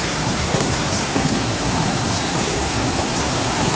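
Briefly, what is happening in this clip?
Steady rushing noise of flowing floodwater, its tone shifting a couple of times along the way.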